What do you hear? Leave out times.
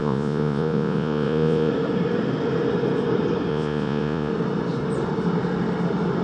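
Busan Metro Line 3 subway train running through a tunnel: a steady rumble of wheels on rail with a constant hum.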